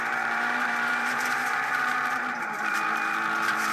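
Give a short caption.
Renault Clio Ragnotti rally car's four-cylinder engine heard from inside the cabin, pulling hard at high revs at stage speed.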